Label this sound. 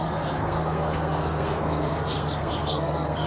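finch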